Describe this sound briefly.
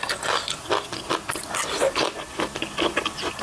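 Close-miked chewing and slurping of wide potato noodles and malatang: a steady run of small wet mouth clicks, broken by several louder slurps.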